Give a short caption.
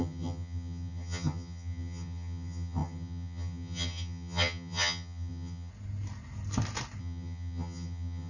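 Soft clicks and taps of hands handling bread rolls in a plastic lunch box.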